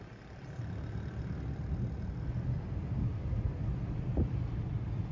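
Steady low rumble of road and traffic noise from a vehicle driving through city traffic, with one brief chirp a little over four seconds in.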